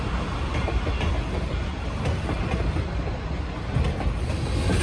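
A short train passing and rolling away, its caboose's wheels clicking over the rail joints with a steady rumble. Near the end the sound jumps to a louder, heavier rumble.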